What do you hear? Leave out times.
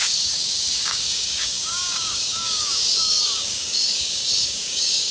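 Insects trilling in a steady, evenly pulsing chorus.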